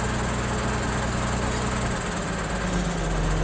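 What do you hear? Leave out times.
Heavy engine running steadily under load.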